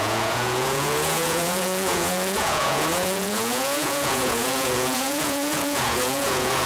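Mazda RX-7 rotary engine revving hard under drift, heard from inside the cabin: its pitch climbs for about two and a half seconds, falls back sharply, climbs again and then rises and falls with the throttle, over tyres screeching on the tarmac.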